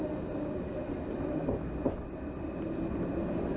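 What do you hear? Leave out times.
Light-rail tram running, heard from inside the passenger car.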